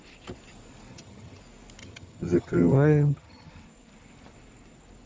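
Steady high-pitched chirring of insects in the background. A few faint clicks come from handling the hand-held refractometer.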